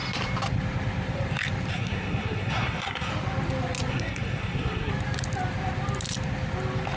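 Small raw crabs being cleaned by hand, with a few sharp cracks and snaps as each top shell is pried off the body, spaced a second or more apart. A steady low hum runs underneath.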